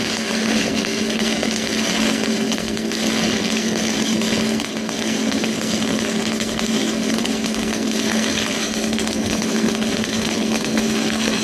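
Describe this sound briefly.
Stick (SMAW) welding arc burning steadily as a 7018 electrode runs a fillet weld on 1/8-inch 1018 mild steel, fed DC electrode-positive by an AHP Alphatig 200X inverter. It is a continuous crackle and hiss with a steady low hum underneath.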